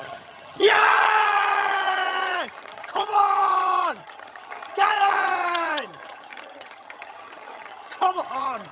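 A man yelling in celebration of a goal: three long, drawn-out shouts, each dropping in pitch as it ends, then a shorter shout near the end.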